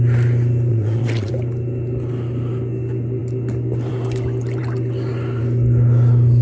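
Hot tub's jet pump humming steadily, with water sloshing in the tub.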